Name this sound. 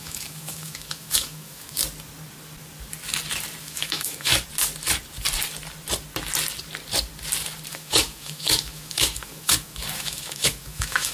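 slime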